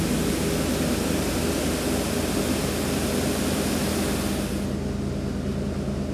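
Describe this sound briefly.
Diesel engines of a New Holland TC5.90 combine harvester and a Deutz-Fahr tractor running steadily in the field, their drone shifting in pitch and loudness.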